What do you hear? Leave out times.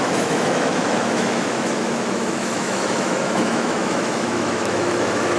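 A 50 MN four-column hydraulic forging press squeezing a red-hot steel billet for a large shaft: a loud, steady mechanical rush with a low hum, broken a few times by short sharp sounds.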